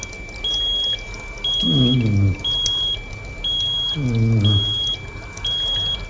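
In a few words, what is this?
patient monitor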